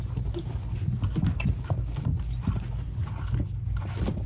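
Three-week-old puppies nursing from their standing mother dog while she licks them clean: irregular wet suckling and licking sounds with scattered small knocks and shuffles.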